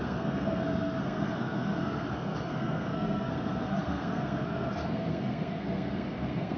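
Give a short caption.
Busan Metro Line 3 train running between stations, heard from inside the car.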